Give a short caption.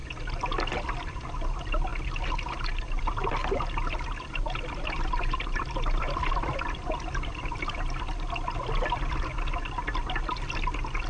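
Paddle strokes in calm river water: water trickling and dripping off the blade.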